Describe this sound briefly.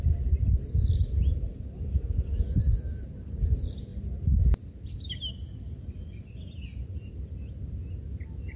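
Outdoor bird ambience: many short, scattered bird chirps over a steady high insect drone.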